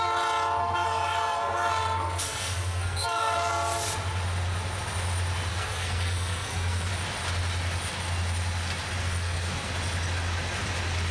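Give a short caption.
Diesel freight train led by EMD SD40-2 locomotives.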